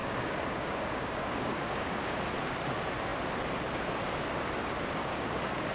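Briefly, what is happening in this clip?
Steady rush of a river's current, an even hiss that does not change.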